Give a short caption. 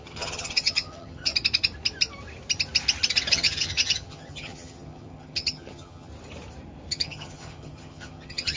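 A flock of budgerigars chattering, in repeated bursts of rapid, grating chirps.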